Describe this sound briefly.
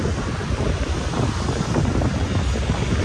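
Wind buffeting the microphone over steady outdoor traffic noise.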